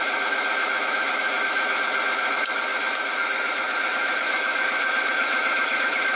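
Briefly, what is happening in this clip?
Friction testing machine running under load.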